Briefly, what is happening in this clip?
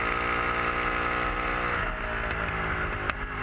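Yamaha YZF-R1 sportbike's inline-four engine at track speed, revs climbing and falling as the rider accelerates and brakes through the corners.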